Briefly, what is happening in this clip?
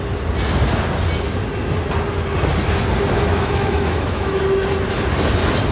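Double-stack intermodal freight train's well cars rolling past close by: a steady low rumble of wheels on rail.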